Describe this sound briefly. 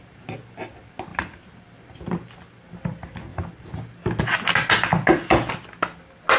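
Clicks and knocks of a cordless drill's plastic housing being handled and pressed together.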